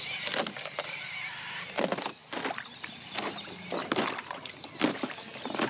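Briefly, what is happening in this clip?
Sheet ice on a stock water trough being broken up by hand: a quick, irregular run of sharp cracks and snaps as the ice gives way and the broken plates knock together.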